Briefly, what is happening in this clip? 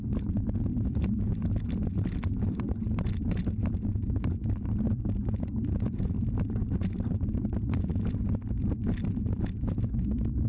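Steady low rumble of wind buffeting and trail vibration on a fast-moving GoPro action camera riding a dirt forest trail, with frequent short knocks and rattles from bumps and roots.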